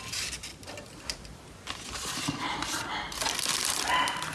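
Soft rustling and crinkling of small craft items and their packaging being handled and laid down, mostly in the second half.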